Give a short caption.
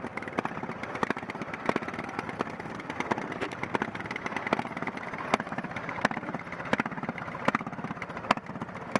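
Racing lawn mower's small engine running hard through laps on a dirt track, heard close up from the driver's seat, with other racing mowers running alongside. Frequent sharp clicks and knocks throughout.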